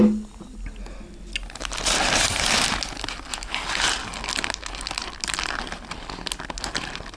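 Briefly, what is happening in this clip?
Close-up eating sounds: the paper wrapper of a shawarma crinkling, with biting and chewing.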